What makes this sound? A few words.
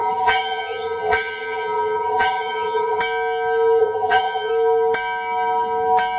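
church bell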